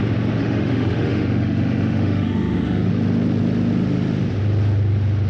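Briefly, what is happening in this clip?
Harley-Davidson Fat Bob's V-twin engine through a KessTech ESM3 exhaust in legal mode, heard from a helmet-mounted camera while riding.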